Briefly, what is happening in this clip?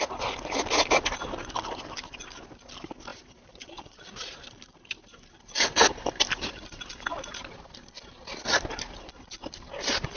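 Eating sounds picked up by a clip-on microphone: chewing and slurping of noodles and chopsticks scraping a glass bowl, in bursts of sharp clicks.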